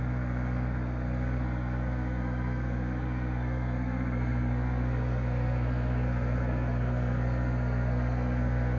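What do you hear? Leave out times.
2005 New Holland TC40A compact tractor's diesel engine running steadily.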